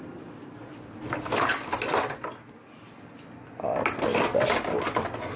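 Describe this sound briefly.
Ceramic plate and metal cutlery clinking and clattering.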